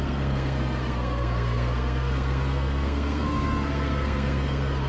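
Farm tractor engine running steadily at constant revs, heard from the seat right beside its upright exhaust stack.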